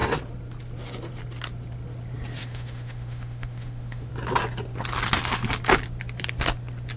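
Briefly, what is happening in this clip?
Trading cards, foil booster packs and cardboard booster boxes being handled on a table: rustling and crinkling with light knocks and clicks, in several bursts with pauses between.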